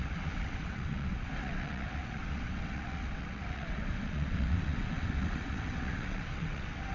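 Wind from paragliding flight buffeting a GoPro's microphone: a steady low rumble with a hiss above it.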